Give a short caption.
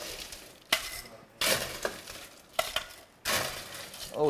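Crushed ice being scooped and packed into a glass: a run of rapid crunching, clinking clatters of ice against the scoop and glass.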